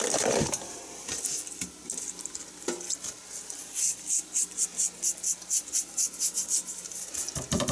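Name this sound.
water tap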